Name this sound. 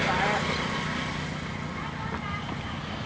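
man's voice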